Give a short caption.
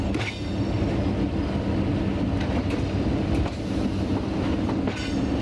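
Diesel-hydraulic shunting locomotive (CFR LDH class) running steadily as it rolls along the track, its engine a constant drone.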